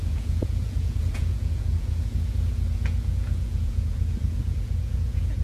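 Steady low rumble of a ship under way through pack ice, with a constant hum from its machinery and a few faint ticks.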